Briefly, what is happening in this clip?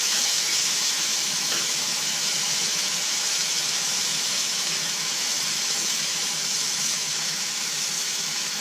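Chicken pieces sizzling steadily on a hot Blackstone flat-top griddle, with a few faint clicks of metal spatulas against the steel surface.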